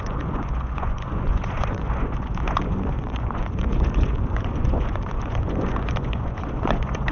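Strong wind buffeting the microphone in a snowstorm, a steady low rumble with irregular crunching and crackling from footsteps in snow.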